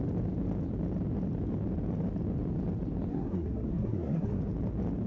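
Boeing 737-800's CFM56 jet engines running, heard from inside the cabin as a steady, loud low rumble with a rushing hiss on top.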